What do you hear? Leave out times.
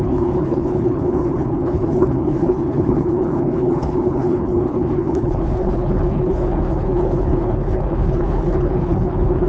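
Steady cabin noise of a Boeing 737 MAX 9: a continuous jet engine and airflow rumble with a hum.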